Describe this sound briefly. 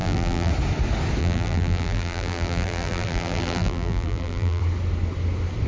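Small waves breaking and washing up a sandy shore, with wind buffeting the microphone as a low rumble.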